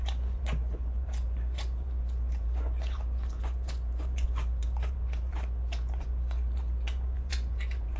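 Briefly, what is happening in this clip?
Close-miked eating of spicy cup noodles with chopsticks.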